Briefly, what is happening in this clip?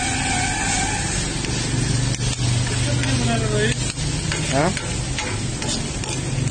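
Food sizzling in oil on a hot steel flat-top griddle while a metal ladle and tongs stir and toss it, with frequent scrapes and clicks of the utensils against the plate.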